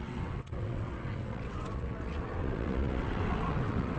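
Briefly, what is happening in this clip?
Street traffic with a steady engine hum.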